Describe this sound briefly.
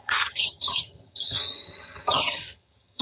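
Scissors cutting a sheet of transfer tape: a few short snips.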